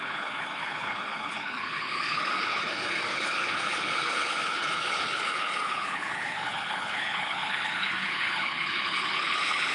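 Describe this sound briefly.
Radio-controlled Liebherr wheel loader, a Bruder scale model, whining from its electric motors and gears as it drives back from the soil pile.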